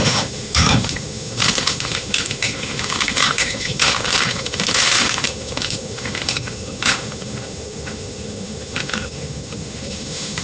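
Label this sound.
saucepan stirring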